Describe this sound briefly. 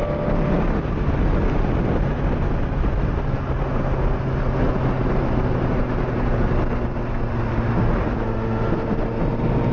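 Suzuki GSX-R1000's inline-four engine running steadily while the motorcycle cruises at road speed, over a constant rushing noise.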